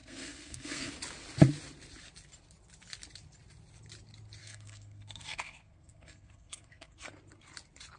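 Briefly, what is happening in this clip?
Close-up crunching and chewing of a bite of crisp, ripe persimmon.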